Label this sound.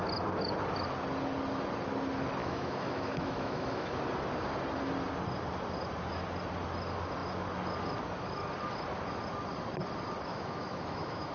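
insects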